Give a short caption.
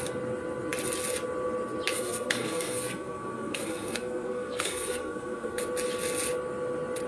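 Electric arc welding on a metal railing.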